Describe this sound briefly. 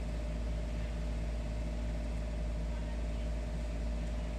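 An engine running steadily, with a deep rumble and a constant hum.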